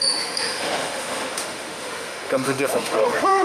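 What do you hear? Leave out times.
A basketball bouncing on a gym's hardwood floor.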